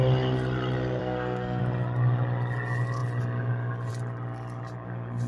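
Cirrus SR22-G6 single-engine propeller plane climbing out after takeoff, its six-cylinder piston engine and propeller running at takeoff power. The drone drops slightly in pitch early on and fades steadily as the plane flies away.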